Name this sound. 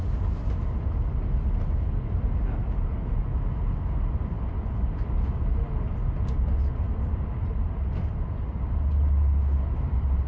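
train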